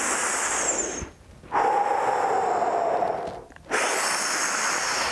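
A man breathing deeply and audibly during a diaphragm-breathing stretch, in long slow breaths with short pauses between. The exhales are blown out through pursed lips with a faint falling whistle-like tone.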